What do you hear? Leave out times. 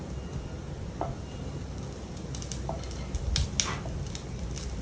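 Wooden spatula scraping and tapping as pre-cooked vermicelli (semiya) is pushed out of a glass bowl into a pan: faint, scattered light taps and scrapes over a low steady hum.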